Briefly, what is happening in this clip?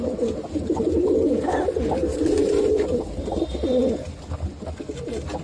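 Domestic pigeons cooing in a loft, a repeated low warbling coo.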